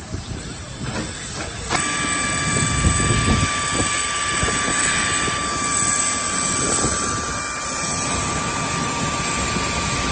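Boeing 747-8's GE GEnx turbofan in its initial start-up: several steady high whines over a low rumble, beginning suddenly about one and a half seconds in.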